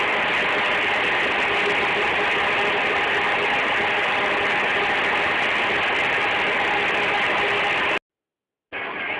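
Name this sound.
machinery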